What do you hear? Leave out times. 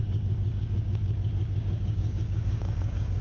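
1949 Studebaker pickup rat rod's engine idling steadily, a deep, even pulsing exhaust note.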